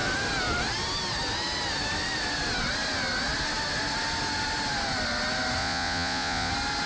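GEPRC Cinelog 35 cinewhoop drone's brushless motors and ducted 3.5-inch propellers whining in flight, the pitch wavering up and down with the throttle over a steady hiss.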